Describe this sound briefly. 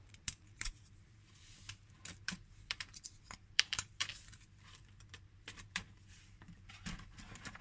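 Hard plastic LEGO Technic parts clicking, tapping and rattling as panels are handled and snapped back onto the buggy, with many short sharp clicks.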